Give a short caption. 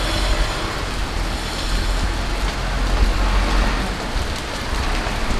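Steady heavy tropical rain falling and pattering on surfaces, with a low rumble underneath.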